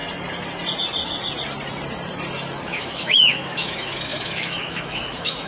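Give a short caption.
Leopard sawing call.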